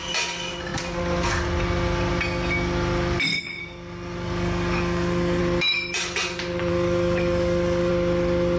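A forging press hums steadily while glowing-hot metal discs are pressed and handled on its die, with repeated metal clinks and knocks. The loudest clanks come about three and a half seconds in and again around six seconds.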